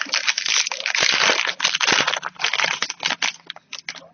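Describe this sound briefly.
Foil trading-card pack wrapper being torn open and crinkled by hand.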